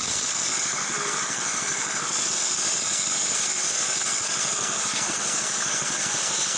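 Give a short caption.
Band saw running steadily, its blade cutting through small blocks of wood.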